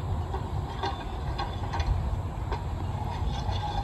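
A few faint clicks and scrapes as an iron searcher on a long staff is worked inside the bore of a 4-pounder field gun, checking it after firing, over a low steady rumble.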